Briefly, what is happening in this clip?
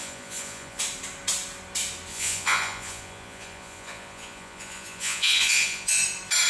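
Kitchenware clinking: scattered knocks and clinks with short ringing.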